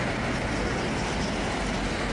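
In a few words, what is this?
traffic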